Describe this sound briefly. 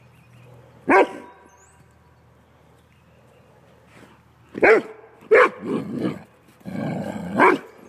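Doberman barking at a garter snake: short sharp barks in irregular bouts.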